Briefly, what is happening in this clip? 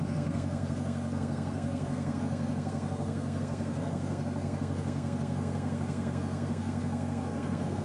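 Fiat-Allis backhoe loader's diesel engine running steadily as the backhoe arm works, with a few brief knocks.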